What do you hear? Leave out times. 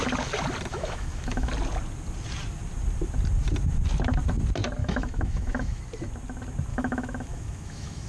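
A hooked bass fought to the side of a boat: wind rumble and short repeated hums.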